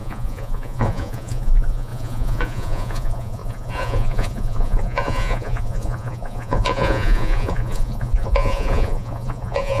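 Sautéed celery being added to a pot of boiling stew and stirred in: liquid sloshing, with scattered sharp knocks of a utensil against the cookware.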